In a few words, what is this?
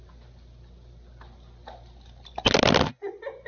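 phone handling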